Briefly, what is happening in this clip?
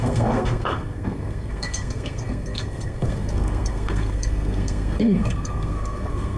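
Breakfast-table sounds: cutlery and crockery clinking and scraping.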